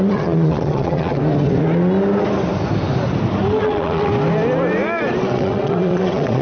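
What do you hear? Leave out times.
Mitsubishi Lancer Evolution rally car's turbocharged four-cylinder engine revving hard on a loose dirt stage, its pitch repeatedly climbing and dropping as the driver accelerates, lifts and shifts.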